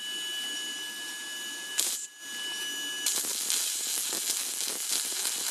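Wire-feed (MIG) welder tack-welding small steel parts: the arc crackles and hisses in short runs, breaking off briefly about two seconds in, with a faint steady high whine during the first half.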